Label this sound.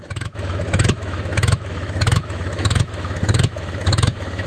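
tractor engine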